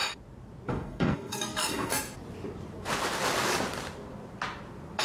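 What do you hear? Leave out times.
Metal cutlery and a glass plate clinking and knocking as they are set down on a granite countertop: a series of sharp clinks with short ringing.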